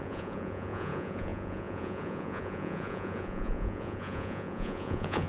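Felt-tip sketch pen writing on diary paper: faint, short scratching strokes over a steady low hum, with a sharper tick about five seconds in.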